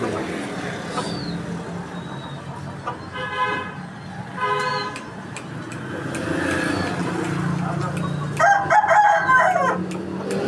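A rooster crowing once, long and loud, about eight and a half seconds in, after two short calls around three and a half and four and a half seconds in. Small caged birds chirp high and briefly throughout over a steady low background din.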